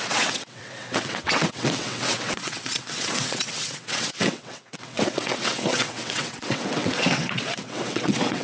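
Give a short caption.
Zippers being pulled and nylon fabric rustling as clothes are packed into zippered packing cubes and a hard-shell suitcase, with many short scratchy strokes in quick succession.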